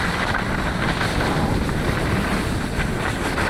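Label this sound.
wind noise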